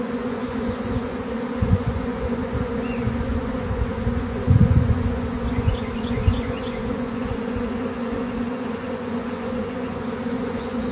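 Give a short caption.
A swarm of honeybees buzzing around their cluster on a tree branch: a steady hum, with a few faint high chirps now and then.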